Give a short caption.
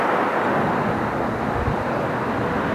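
Steady, even outdoor rushing noise of distant engines and traffic, with a few short, faint bird chirps scattered through it.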